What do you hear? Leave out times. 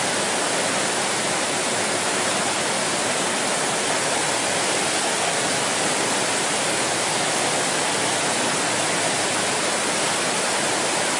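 Water jets from an overhead spray rig drenching a car's body in a water-leak test booth.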